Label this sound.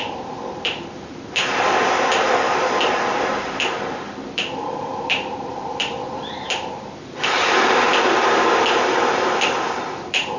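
breathing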